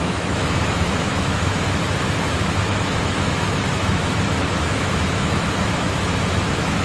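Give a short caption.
Steady rushing hiss with a low hum under it, unchanging throughout: the background noise of an air traffic control radio recording between transmissions.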